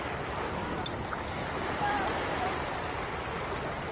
中澳沙灘, Hsiao Liouciou Island - Small beach
Small beach, The sound of waves and tides, Yacht whistle sound
Zoom H2n MS +XY